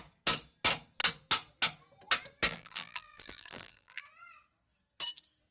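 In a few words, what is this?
hammer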